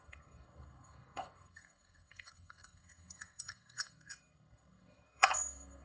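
Scattered small metallic clicks and taps as a Yamaha Mio's carburetor is handled and taken apart, with one sharper knock near the end.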